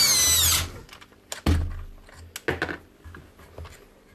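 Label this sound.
cordless drill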